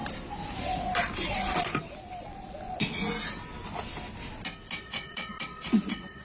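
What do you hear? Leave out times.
Wire-mesh skimmer lifting deep-fried pakoras out of sizzling oil in a wok, clinking against metal and the plate as they are set down.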